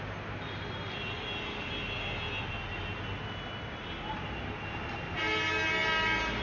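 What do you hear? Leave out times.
Busy road traffic at a crowded intersection.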